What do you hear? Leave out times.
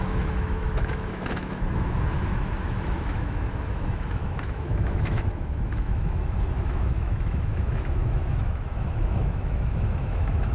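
Wind rumbling on the microphone of a camera riding along on a moving bicycle, with road traffic going by alongside.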